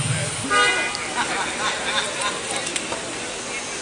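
A short vehicle horn toot about a second in, over steady street traffic noise.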